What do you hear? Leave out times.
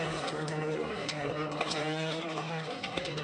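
Peugeot 309 GTi rally car running hard on a gravel stage, getting louder as it approaches.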